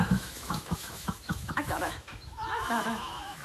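A horse whinnies at the start and again about two and a half seconds in, with a run of short knocks and scuffles in between.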